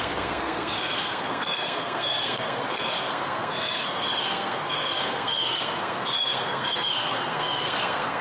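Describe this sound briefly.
Small songbirds chirping and calling.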